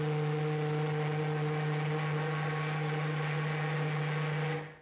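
A ship's horn sounding one long, steady, low blast, dying away about five seconds in.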